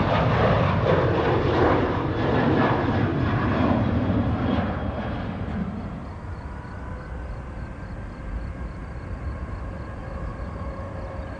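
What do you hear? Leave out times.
Jet airliner engines running loud: a deep rumble under a steady whine.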